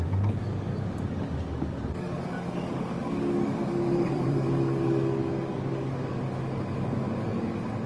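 Steady mechanical hum of a running engine or machine, with a few faint clicks.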